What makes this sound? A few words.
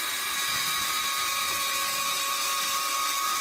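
linear actuator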